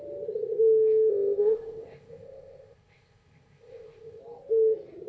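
Female puter pelung dove cooing: long, low calls held steady and dropping in pitch at the end, with a few short notes after the first. There is a brief pause, and the cooing starts again about three and a half seconds in.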